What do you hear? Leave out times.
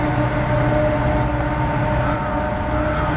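WDP4 diesel-electric locomotive's EMD two-stroke engine running under load as it hauls a passenger train: a steady drone with a low hum and several held tones above it.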